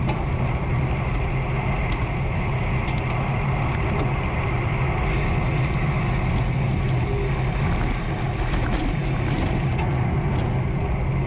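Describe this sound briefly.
3T Strada road bike ridden along a road: steady wind and tyre noise with light ticks and rattles from the bike.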